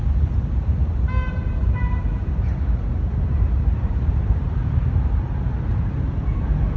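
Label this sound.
traffic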